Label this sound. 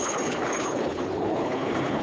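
rally car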